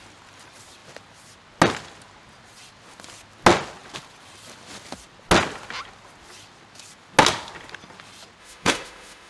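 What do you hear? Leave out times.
A 700 g Rinaldi Calabria axe chopping a notch into a felled log, about twenty sharp single blows into the wood.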